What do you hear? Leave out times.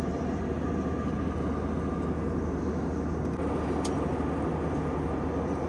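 Steady airliner cabin noise in flight: the even, low rumble of the jet engines and airflow heard from inside the passenger cabin.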